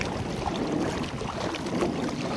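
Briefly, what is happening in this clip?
Small waves lapping and sloshing against a rocky shoreline at the water's edge, steady throughout.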